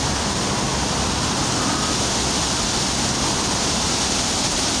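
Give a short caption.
Steady rushing hiss of the Ebro's flowing water, growing slightly louder.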